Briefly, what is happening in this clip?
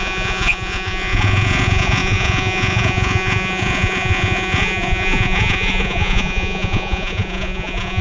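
DJI Mavic Air quadcopter's propellers whining as it hovers and manoeuvres close by.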